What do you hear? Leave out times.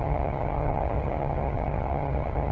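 Volvo Super Olympian double-decker bus idling at a standstill, a steady hum heard from inside the upper deck.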